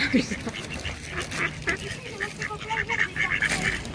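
Ducks calling, a rapid series of short high calls with a few lower calls mixed in.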